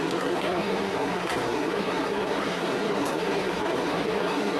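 Steady machine hum with a constant tone, from the Fairlight CMI Series III system's cooling fans, with a few faint clicks.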